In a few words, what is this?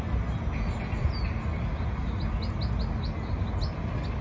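bird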